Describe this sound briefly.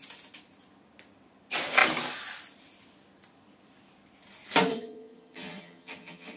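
Small aquarium gravel being scooped from a plastic tub and poured into an empty glass aquarium.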